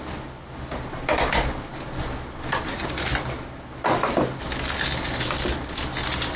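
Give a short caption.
Foil wrapper of a football trading-card pack crinkling and tearing as it is opened by hand.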